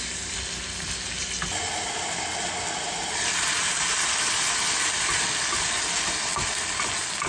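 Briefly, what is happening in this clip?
Kimchi frying in a pan, sizzling steadily, with a wooden spatula stirring and knocking against it now and then.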